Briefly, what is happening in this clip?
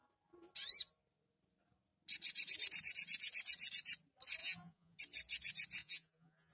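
Sunbird singing: rapid, high, buzzy trilling phrases that start and stop with short silences between them.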